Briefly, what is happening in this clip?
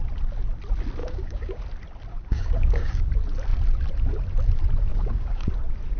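Wind buffeting the microphone as a steady low rumble, with small waves lapping and gurgling against the rocky shore and a few sharp ticks.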